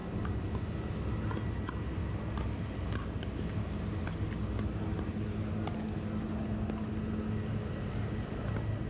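Pickleball paddles striking the plastic balls on several courts, sharp pocks at irregular intervals, over a steady low hum.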